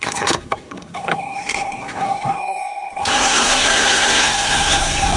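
Mazda RX-8's two-rotor Wankel engine being started: a few clicks, a steady high tone, then the engine catches about three seconds in and runs, with a surge near the end.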